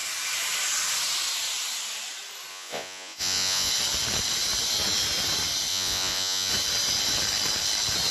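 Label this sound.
angle grinder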